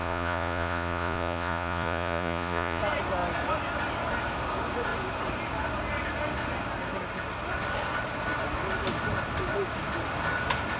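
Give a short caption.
Fire engines standing with their diesel engines running, a steady low hum, under indistinct voices of people in the street.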